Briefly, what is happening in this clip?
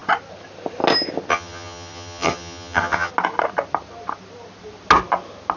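Thin metal jar lid clicking and clinking against a steel flathead screwdriver as its pierced centre hole is worked and handled. The clicks and knocks come irregularly, a couple of them ringing briefly with a high metallic ping.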